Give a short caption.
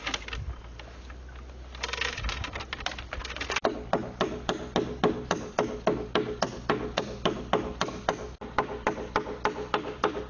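Hand tools striking bamboo.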